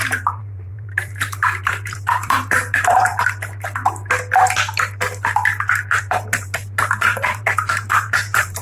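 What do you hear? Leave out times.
Wire whisk beating a runny egg-and-milk batter in a bowl.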